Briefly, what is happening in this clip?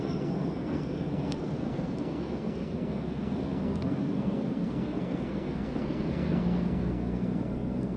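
Street traffic with trams and horse-drawn drays.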